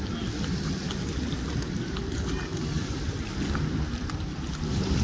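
Wind buffeting the microphone over lake water lapping at a concrete boat ramp, with boat motors running in the distance.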